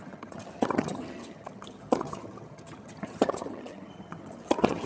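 Tennis rally: the ball struck by rackets in sharp pops about every 1.3 seconds, back and forth between the players, with two quicker knocks close together near the end.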